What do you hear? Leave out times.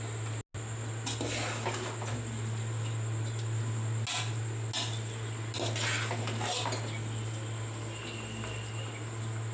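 Steel perforated skimmer ladle stirring and tossing noodles in a large aluminium pot. Its edge clanks sharply against the pot at irregular moments, with short stretches of scraping in between, over a steady low hum.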